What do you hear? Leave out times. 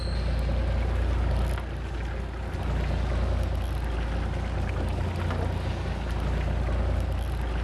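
Steady low rumble of a fishing boat at sea.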